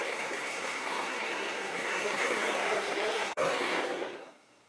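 A model steam locomotive running along sectional track, its motor and wheels giving a steady whirr. There is a brief break about three and a half seconds in, and about a second later the whirr dies away as the locomotive comes to a stop.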